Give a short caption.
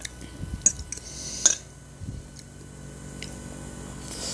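A metal fork clinks and scrapes against a ceramic plate as fried instant noodles are twirled up, with a few sharp clinks.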